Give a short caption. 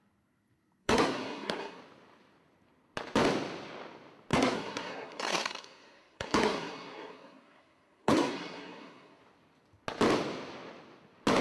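25-shot fireworks cake firing in sequence.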